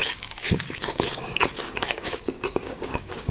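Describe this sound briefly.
Close-miked chewing and crunching as a person eats a spicy-sauced, crumb-fried cutlet on a skewer, crisp bites and chews coming one after another.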